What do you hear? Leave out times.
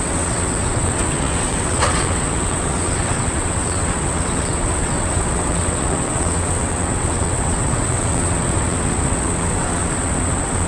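Steady high-pitched drone of insects over a low rumble of outdoor background noise.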